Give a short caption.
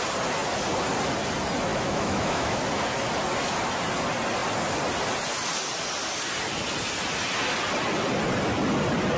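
Twin jet engines of an F/A-18 Hornet running at full power for a carrier catapult launch, a steady, even rush of noise.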